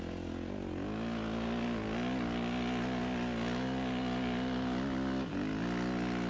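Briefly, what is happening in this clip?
Dirt bike engine running under load while riding, its revs rising and falling constantly.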